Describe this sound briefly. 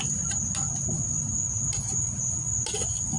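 Night insects, crickets, chirring together on one steady high-pitched note, with a few sharp clicks scattered through.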